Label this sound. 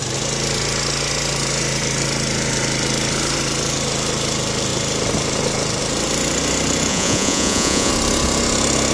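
scooter engine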